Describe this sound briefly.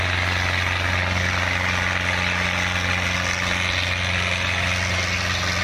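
Fiat 640 tractor's four-cylinder diesel engine running steadily under load, pulling a disc harrow through the soil at a constant pitch with no revving.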